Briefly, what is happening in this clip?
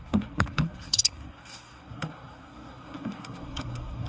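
Handling noise from a phone being moved around inside a wooden lovebird nest box.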